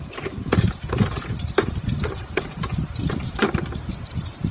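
Metal tongs stirring shrimp in a disposable aluminium pan of butter-beer sauce on a gas grill: irregular clicks and scrapes of the tongs against the foil pan.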